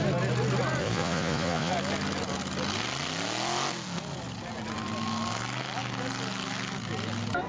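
Lifted mud-bog vehicle's engine running steadily, then revving up to a peak about three and a half seconds in and dropping back to a steady note, with crowd chatter behind it.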